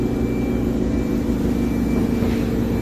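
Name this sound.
rumble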